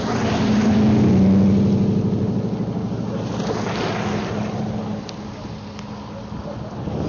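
Cars passing close by on the road: a loud pass with engine drone swelling and peaking about one and a half seconds in, then another car rushing past around four seconds in with tyre and wind noise.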